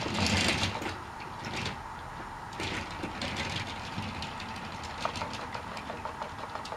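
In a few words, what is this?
toy train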